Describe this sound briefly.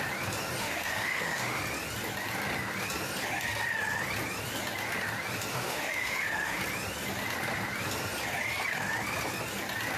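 Two Porsche 911 slot cars, a Fly and a Scalextric, lapping a plastic track, their small electric motors whining.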